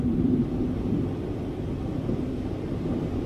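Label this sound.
wind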